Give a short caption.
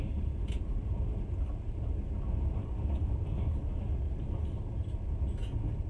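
Steady low rumble of a moving passenger train heard from inside the carriage: wheels running on the rails, with a few faint clicks.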